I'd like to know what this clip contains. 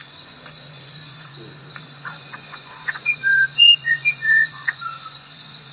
Tropical Bird Sounds 03
Taken during a field trip at the Natural History Museum in Barcelona, Spain (2019). A collection of sounds of different bird species, a few of them already extinct.
rainforest, birds, jungle, tropical, bird, nature, exotic